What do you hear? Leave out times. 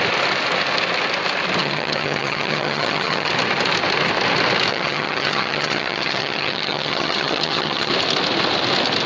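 Hail and heavy rain pelting a car's roof and windows, heard from inside the car as a dense, steady clatter of countless small impacts.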